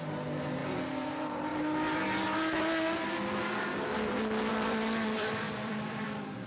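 Several racing saloon car engines revving hard as the cars pass through a corner, a mix of engine notes at different pitches rising and falling. The sound swells to its loudest in the middle and eases off near the end.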